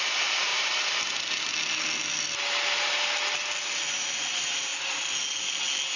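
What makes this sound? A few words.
angle grinder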